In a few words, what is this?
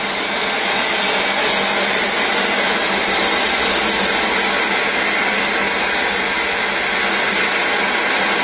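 static noise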